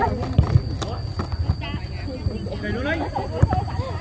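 Football being kicked on artificial turf: a few sharp thuds, the loudest about half a second in and another near the end, among players' voices calling across the pitch.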